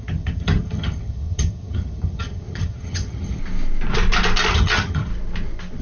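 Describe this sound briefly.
Scattered clicks and knocks of hands working a plastic blaster's safety: the detent screw being backed off and the spring-and-detent safety knob turned so it clicks into its fire and safe positions.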